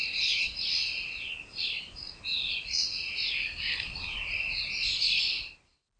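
A flock of small birds chirping continuously in a dense chatter of short, high calls. About five and a half seconds in, the sound cuts out for a moment, then a low rumble with a few thumps follows.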